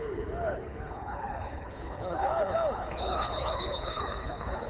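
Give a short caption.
Basketball game in a large gym.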